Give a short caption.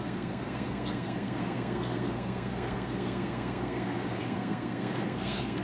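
Steady low mechanical hum of the shop's room ventilation.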